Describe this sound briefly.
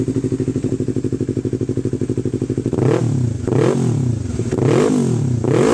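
Yamaha R3's 321 cc parallel-twin engine through a replica Yoshimura R77 slip-on exhaust, idling.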